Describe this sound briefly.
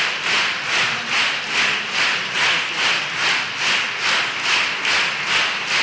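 Concert hall audience applauding.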